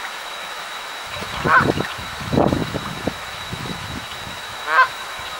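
Geese honking in a few separate calls, about two seconds in and again near the end, with a louder, lower call between them; the geese are agitated.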